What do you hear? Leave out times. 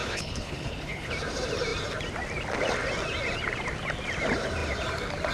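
Many birds calling, a steady mix of short chirps and whistles with buzzy trills now and then.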